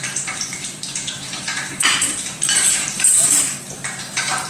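Metal teaspoon scraping and clinking against a glass bowl and mussel shells while scooping and pressing in a stuffing; a cluster of louder scrapes about one and a half to three seconds in.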